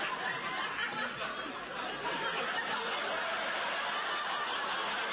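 Studio audience laughing at a punchline, the laughter holding at an even, loud level.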